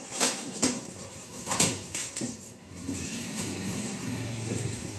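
Knocks and scrapes of hands on a cardboard shipping box while its packing tape is being picked at. A steady low hum joins about halfway through.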